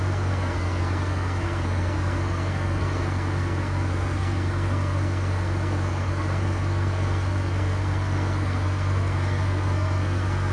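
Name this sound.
car engine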